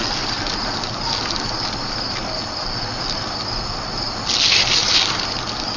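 Steady high-pitched chorus of late-summer insects, with a brief rustle of bean leaves and vines being handled near the end.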